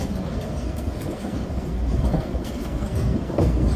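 Boardwalk tram rolling along a wooden boardwalk: a steady low rumble with irregular clicks and knocks as the wheels cross the planks, growing louder about three and a half seconds in.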